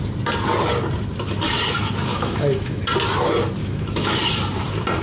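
Mutton karahi sizzling in an aluminium pot while a steel ladle stirs it, scraping against the pot in repeated strokes about once a second.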